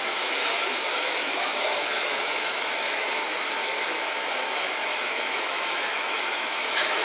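Match splint chopping machine running, its motor-driven flywheels and cutting mechanism making a loud, steady mechanical whir. There is one sharp click near the end.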